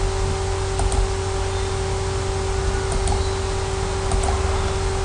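A few faint computer mouse clicks, each a quick pair of ticks, over a steady low electrical hum.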